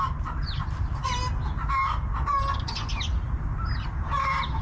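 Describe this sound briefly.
Backyard hens clucking.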